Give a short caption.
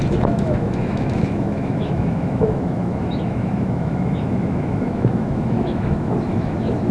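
Dogs running and scuffling on artificial turf, their paws patting in an uneven rhythm, over a steady low hum.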